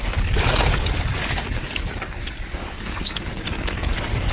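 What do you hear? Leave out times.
Wind buffeting the action camera's microphone as a mountain bike descends a dirt and gravel trail at speed, mixed with the rumble and rattle of the tyres and bike over the rough ground.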